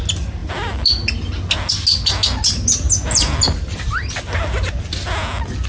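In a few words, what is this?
animal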